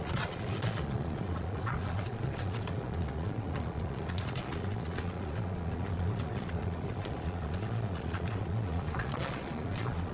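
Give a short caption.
Irregular small plastic clicks and taps as wires and connectors are pressed into the plastic wire channels of a Shark Ion robot vacuum's chassis.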